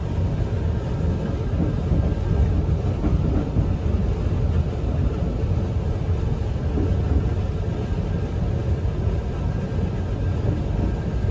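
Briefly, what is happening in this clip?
Running noise of an Odakyu Romancecar electric train heard from inside at the front observation seat: a steady low rumble of wheels on rail, with a faint steady whine above it.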